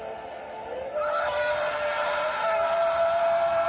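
A boy's long, held scream of pain from hydrogen peroxide stinging his scraped knee. It starts as a lower wail, rises in pitch and gets much louder about a second in, steps higher again near the end, and is cut off sharply.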